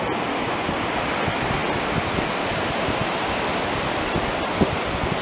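Steady rush of sea waves and wind on open water, with uneven low gusts of wind on the microphone. It cuts off abruptly near the end.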